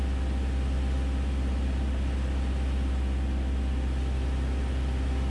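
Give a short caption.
Steady drone of a 1966 Mooney M20E's four-cylinder Lycoming IO-360 engine and propeller, heard from inside the cabin: a low constant hum that holds the same pitch and level throughout.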